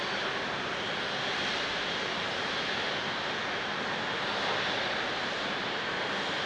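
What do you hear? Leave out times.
Boeing 767 jet engines at takeoff thrust.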